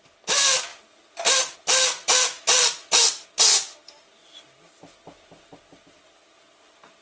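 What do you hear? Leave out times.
Handheld electric screwdriver running in short bursts as it drives the generator cover bolts.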